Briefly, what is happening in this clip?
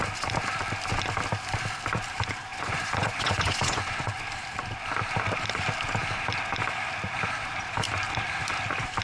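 Bicycle ridden fast over a rough dirt forest trail behind a pulling dog. Irregular rattles and knocks come from the bike over the bumps, over a steady rushing noise of tyres on dirt and leaves.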